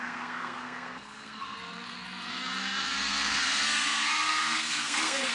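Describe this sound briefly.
Two street-racing cars accelerating hard side by side, their engines revving with rising pitch.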